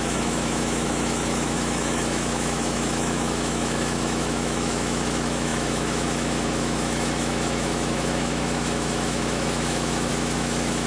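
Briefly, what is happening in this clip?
Woodland Mills HM130MAX bandsaw mill's engine running steadily under load as the power head feeds the blade along through a log.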